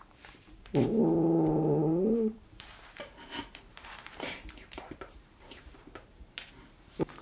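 Maine Coon cat giving one long, drawn-out call of about a second and a half that rises in pitch at the end. Light clicks and taps come before and after it.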